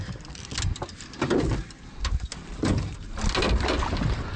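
Irregular knocks and bumps on a fishing boat, with a denser rattle a little after halfway, while a fish is being landed.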